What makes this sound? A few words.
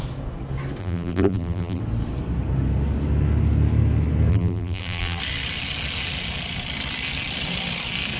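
boat motor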